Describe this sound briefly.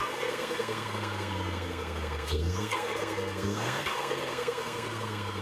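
Ford Fiesta ST Mk8's turbocharged 1.5-litre three-cylinder, with an open Pipercross intake and a Milltek exhaust, heard from outside the car while accelerating through the gears. The pitch climbs and drops back at each shift, with short sharp noises in between.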